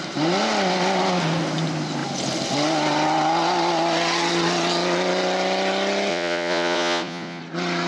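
Jeep CJ-5 off-road race car's engine revving hard on a dirt track, with two quick rises and falls in pitch, then a long climb in pitch for several seconds as it accelerates past, over the hiss of tyres throwing loose dirt. The engine sound drops out abruptly near the end and comes back steadier.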